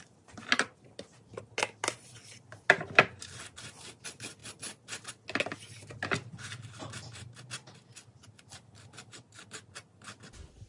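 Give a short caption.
Table knife scraping butter across crisp toasted bread: a long run of quick, rasping strokes, with a few louder clicks among them.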